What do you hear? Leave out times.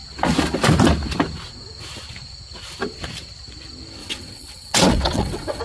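Wooden sticks and branches knocking and clattering irregularly as they are handled and stacked onto a woodpile. A steady faint high tone runs underneath.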